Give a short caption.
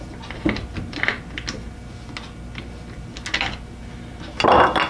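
Metal clinking and clicking as a chuck jaw is slid into its slot on a Skinner Junior 5-inch three-jaw lathe chuck and the scroll is turned to engage it: scattered light clicks.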